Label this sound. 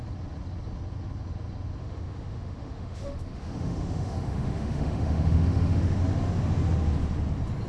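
bus engine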